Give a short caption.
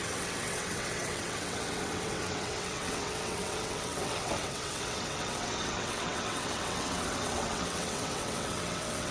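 Portable electric pressure washer running steadily, its jet spraying water onto the coil of a split air conditioner's indoor unit to clean it.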